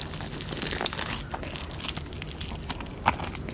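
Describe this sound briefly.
Close-miked chewing and biting of fast food, with crisp crunches over a low background hum.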